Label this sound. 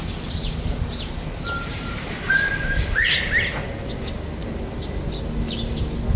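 bobwhite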